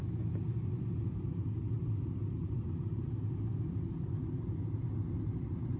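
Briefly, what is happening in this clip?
Airliner cabin noise heard from a passenger seat during the descent.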